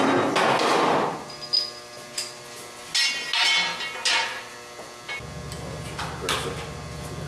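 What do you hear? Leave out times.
Steel engine hoist parts clanking against each other and the truck bed as they are handled.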